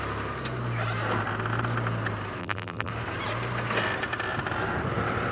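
Open safari game-drive vehicle moving off along a dirt track: its engine runs with a steady low hum, with road noise and body rattle over it.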